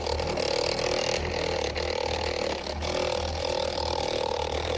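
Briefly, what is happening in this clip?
Hand-held electric car polisher with a buffing pad running against the paint of a car's wing during compound polishing: a steady motor whine that wavers as the pad is pressed and moved.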